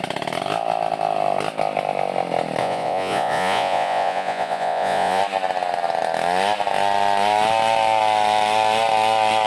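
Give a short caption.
Big two-stroke chainsaw ripping a log lengthwise into planks.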